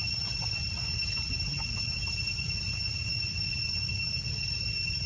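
Steady high-pitched drone of forest insects held on one unchanging pitch, over a low steady rumble.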